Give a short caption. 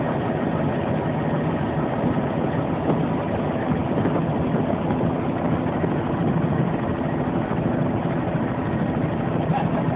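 Bell 206 JetRanger helicopter in flight, heard from inside the cabin: a steady, loud drone of the turbine engine and rotor, with a faint steady hum in it.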